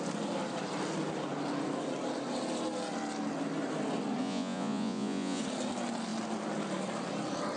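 NASCAR Sprint Cup stock cars' V8 engines at racing speed, passing one after another as a loud, continuous roar. Each car's engine note drops in pitch as it goes by.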